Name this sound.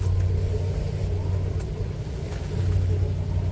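motor hum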